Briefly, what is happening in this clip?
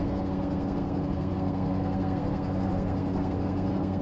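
MTO Sport open-cockpit gyrocopter in steady cruising flight: engine and pusher propeller droning at a constant pitch, with rushing air noise.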